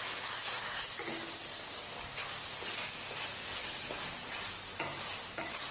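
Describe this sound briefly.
Thick tomato-onion thokku sizzling in oil in a metal kadai while a spatula stirs and scrapes it against the pan.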